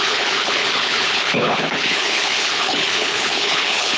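Meat, potatoes and chickpeas sizzling in an aluminium pot as a metal spoon stirs them, the spoon clinking against the pot about one and a half seconds in and more lightly near three seconds.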